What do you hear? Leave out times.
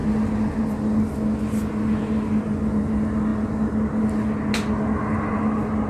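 A steady mechanical hum, one constant droning tone over a low, even rumble, with a few faint sharp ticks.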